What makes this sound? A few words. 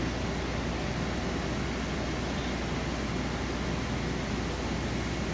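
machinery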